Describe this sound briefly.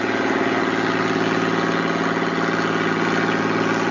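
Cummins 220 diesel engine of a four-axle truck-mounted Lima Model 65-T shovel running steadily at low revs as the rig creeps along.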